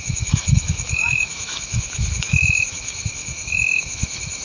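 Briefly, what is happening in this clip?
Night insect chorus: a steady high-pitched trill.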